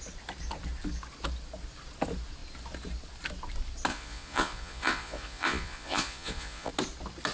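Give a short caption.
A machete blade chopping and hacking at a curved wooden stick.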